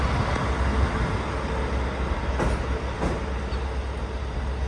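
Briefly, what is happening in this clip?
JR Hokkaido KiHa 40 diesel railcar's engine running with a steady low rumble as it pulls slowly into the platform.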